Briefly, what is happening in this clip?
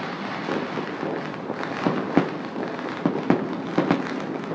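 Fireworks and firecrackers going off all over a city at once: a steady din of many overlapping bangs and crackles, with sharper, louder reports scattered irregularly throughout.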